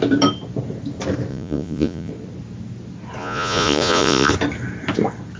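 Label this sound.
spoon and bowl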